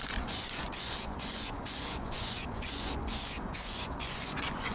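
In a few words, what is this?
spray can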